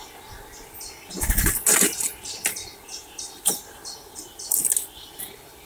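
Bird wings flapping briefly about two seconds in, with light knocks, then a few single clicks and a short high twitter near the end.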